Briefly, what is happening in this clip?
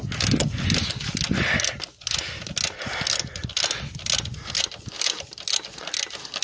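Ratchet socket wrench clicking in repeated runs of strokes as a bolt is tightened down.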